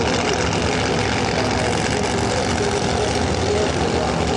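Pro Mod drag-racing engines, a Pro Mod Dodge Viper's among them, idling loudly and steadily at the starting line.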